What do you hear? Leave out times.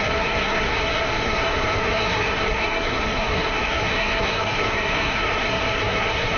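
Electric motor and propeller of a Sky Shadow S800 flying wing in flight, heard from the onboard camera.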